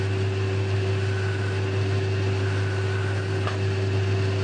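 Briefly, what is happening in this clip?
Scattered light metallic clicks and knocks of work at the stopped lathe.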